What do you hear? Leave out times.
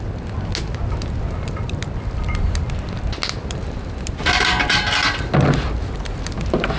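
Wood fire crackling in a fire pit, with scattered sharp pops.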